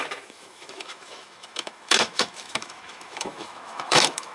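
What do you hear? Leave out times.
Hard plastic car-interior trim clicking, rattling and snapping as the hood release lever and kick panel trim are worked loose.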